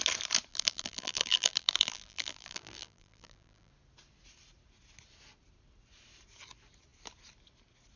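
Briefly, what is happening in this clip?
A baseball card pack wrapper being torn open and crinkled.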